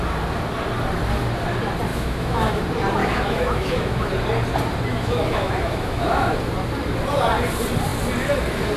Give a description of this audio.
End Time for business, Traffic Sound, Walking through the market